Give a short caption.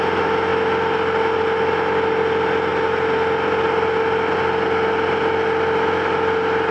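A machine running at a constant speed: a steady mechanical hum that holds one pitch with overtones and never changes.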